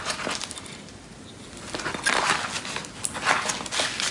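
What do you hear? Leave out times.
Rustling and crinkling of a fabric roll-up pencil case being handled.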